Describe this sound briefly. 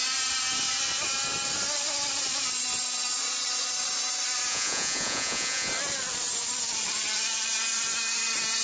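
Small high-revving engines of radio-controlled outrigger and hydroplane racing boats running flat out, a high-pitched whine that rises and falls as the boats speed along and turn.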